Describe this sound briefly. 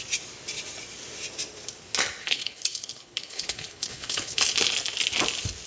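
Dyed gym chalk blocks crushed and crumbled by hand, crunching and crackling as pieces and powder fall onto a metal tray.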